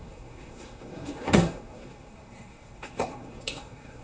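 Tools being handled on a wooden workbench: one heavy knock about one and a half seconds in, then two sharper clicks near the end, as a soldering iron is taken up for work on a circuit board.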